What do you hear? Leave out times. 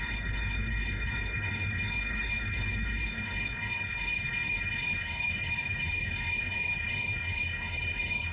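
Railroad crossing bell ringing steadily as two CP diesel locomotives approach.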